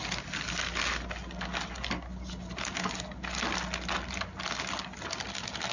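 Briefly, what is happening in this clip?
Plastic packaging and bubble wrap crinkling and rustling in irregular bursts as it is handled and unwrapped by hand.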